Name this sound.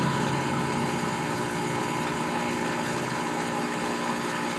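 motor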